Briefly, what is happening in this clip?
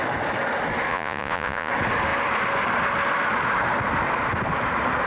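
Steady road and wind noise from a moving car, a constant even noise with no breaks.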